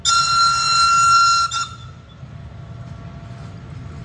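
The 1943 BCFe 4/4 electric railcar sounds its warning whistle: one high steady note lasting about a second and a half, ending with a short blip. Under it and after it the low rumble of the approaching train grows slowly louder.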